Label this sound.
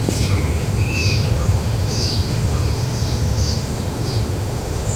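birds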